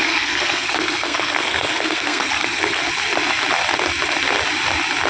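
Steady, even rush of Bhadbhada waterfall running high with plenty of water.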